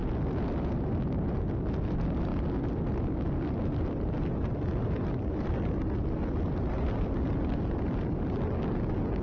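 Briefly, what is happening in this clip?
Loud, steady wind buffeting the microphone of a Bajaj Pulsar UG3 motorcycle rider at highway speed, blended with the bike's running and road noise.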